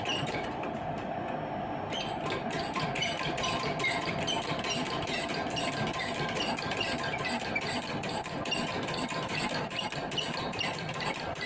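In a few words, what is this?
machine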